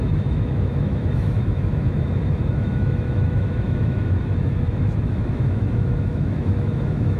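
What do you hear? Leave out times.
Cabin noise inside a jet airliner on final approach: the steady rumble of the underwing turbofan engine and the rush of air over the fuselage, with a faint steady hum in it.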